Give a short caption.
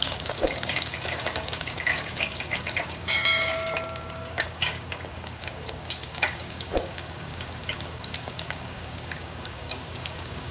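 Battered mussels deep-frying in hot oil in an electric deep fryer: a steady sizzle full of small crackles.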